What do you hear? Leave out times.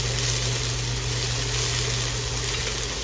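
Chopped red onion and garlic sizzling steadily in oil in a non-stick pan.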